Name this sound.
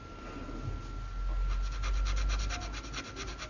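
marker on paper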